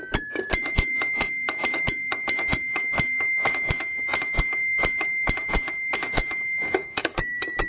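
Little Tikes toy piano being played: one high note struck over and over in quick succession, several times a second, its ringing carrying on between strikes. Near the end the player moves to a couple of other notes.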